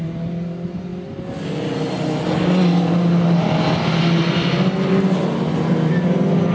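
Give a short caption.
Racing saloon and sports car engines running hard on the circuit, several cars at once, their engine notes rising and falling through acceleration and gear changes.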